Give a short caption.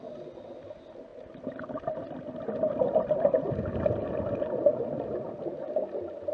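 Underwater ambience as heard while diving.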